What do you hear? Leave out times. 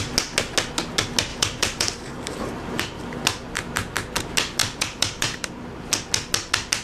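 Clear plastic chocolate mold, freshly filled with liquid white chocolate, rapped again and again on a hard countertop.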